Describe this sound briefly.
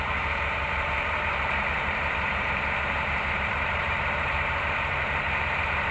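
Heavy diesel engine of a wheel loader running steadily as it slowly tows a truck, a low even rumble with no changes in pitch.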